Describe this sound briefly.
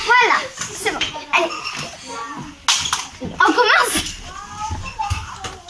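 Children's voices crying out and exclaiming, no clear words, two of the cries sliding up and down in pitch, with a couple of short knocks.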